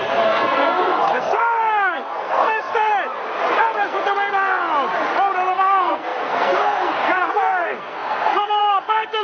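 Sneakers squeaking again and again on a hardwood basketball court, with the ball bouncing and crowd voices behind.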